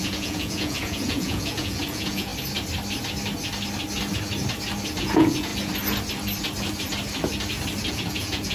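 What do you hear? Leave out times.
A machine running steadily.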